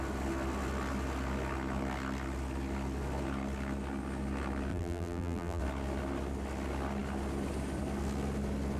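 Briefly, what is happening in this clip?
Helicopter running with its rotor at speed.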